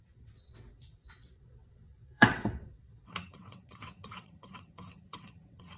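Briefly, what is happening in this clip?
Kitchen prep sounds: scattered knocks and clinks of utensils and dishes being handled.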